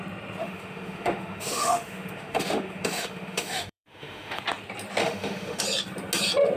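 Metal spatula scraping and clinking against a metal kadai while stirring gram flour roasting in ghee. The strokes are irregular, the sound cuts out briefly about halfway, and the sharpest clinks come near the end.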